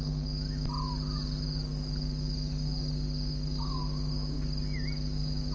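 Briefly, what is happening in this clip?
Night insect chorus: a steady high cricket trill.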